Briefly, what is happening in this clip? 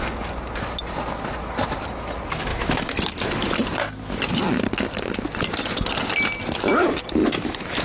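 Metal camping gear being handled.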